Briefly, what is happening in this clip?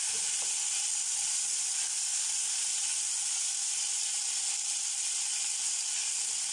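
Light, intermittent crackling in a hot oiled Kobach fry pan.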